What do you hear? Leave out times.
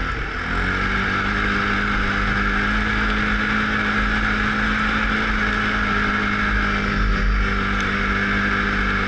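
Off-road vehicle engine running at a steady speed over sand, with wind rushing over the microphone.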